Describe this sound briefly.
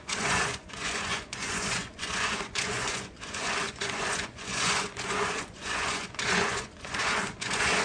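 Two sand-filled trays being shoved back and forth across a tabletop to simulate an earthquake.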